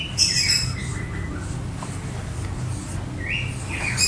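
Dry-erase marker squeaking against a whiteboard in short strokes as words are written, over a steady low hum.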